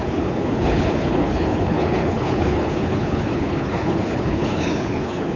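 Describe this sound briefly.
R46 subway car running at speed, heard from inside the car.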